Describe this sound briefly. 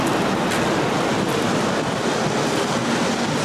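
Steady rushing outdoor noise with a few faint clicks.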